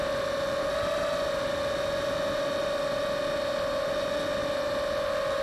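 FPV quadcopter's four SunnySky X2204 2300KV brushless motors spinning 5x3 props, a loud steady whine heard from the onboard camera, its pitch rising slightly about a second in, over a rush of air noise.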